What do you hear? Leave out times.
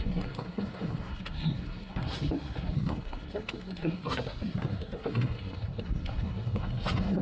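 Water lapping and slapping against a small plastic kayak hull, with wind rumbling on the microphone. Scattered small splashes and knocks come at irregular moments.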